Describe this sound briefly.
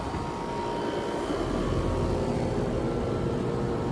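2006 five-ton American Standard Allegiance 13 outdoor condensing unit running: the condenser fan's steady rush of air with a steady hum beneath it.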